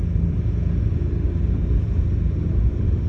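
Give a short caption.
Steady low rumble of a boat under way.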